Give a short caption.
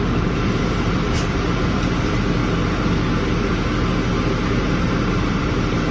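Steady machine drone with a constant low hum, unchanging throughout.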